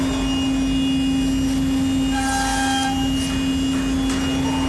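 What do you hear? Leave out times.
Thermwood CNC router with its rotary attachment running, a steady machine hum over an even hiss.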